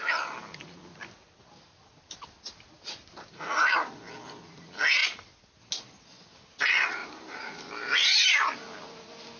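Domestic cat giving about five loud, harsh yowls, spaced a second or more apart, while play-fighting with a puppy that is on top of it.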